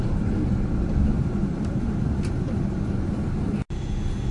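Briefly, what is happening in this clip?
Steady low rumble of an Airbus A380 heard from inside the cabin: jet engine and airflow noise with no clear rise in pitch.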